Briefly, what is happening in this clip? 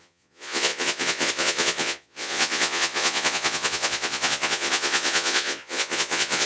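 Corn-cob pet bedding rattling inside a sealed plastic deli container shaken hard by hand to coat it with acrylic paint: a loud, fast, continuous rattle broken by several brief pauses.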